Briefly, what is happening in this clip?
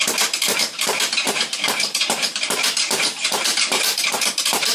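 Speed bag being punched: a fast, unbroken stream of sharp hits that starts abruptly.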